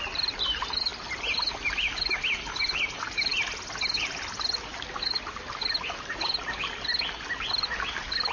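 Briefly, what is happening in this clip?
Wild birds calling.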